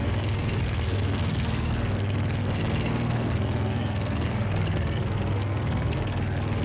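Small boat's engine running steadily and loud under way, with the rush of wind and water.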